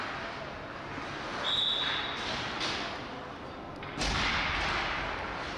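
Indoor ice hockey rink during youth game play: a short single whistle blast about one and a half seconds in, then a sudden loud thump at the faceoff followed by about a second of scraping and clatter from sticks and skates on the ice.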